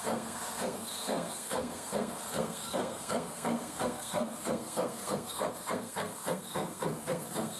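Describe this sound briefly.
Taff Vale Railway 0-6-2 tank engine No. 85 steaming towards and past.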